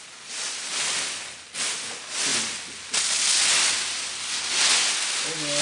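Plastic packaging film crinkling and rustling as it is handled, in several loud surges.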